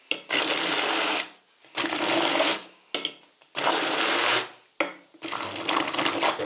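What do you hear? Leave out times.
Electric immersion blender puréeing chunks of raw meat in a glass bowl.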